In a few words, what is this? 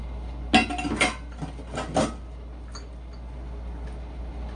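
beer cans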